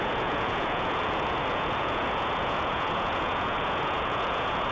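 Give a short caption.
Loud, steady rushing noise of air streaming past a small camera mounted on a model rocket in flight, the sound of the airframe moving at speed.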